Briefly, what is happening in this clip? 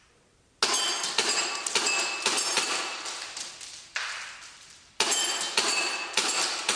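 Tokyo Marui S&W M&P9 gas blowback airsoft pistol fired in rapid strings: sharp cracks of the gas-driven slide mixed with BBs hitting steel plate targets that ring.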